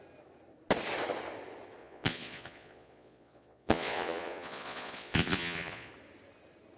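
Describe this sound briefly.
Consumer aerial fireworks going off.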